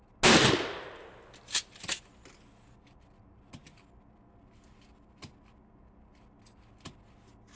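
A single shotgun blast with a short echoing decay, followed about a second later by two sharp clacks of the gun being handled.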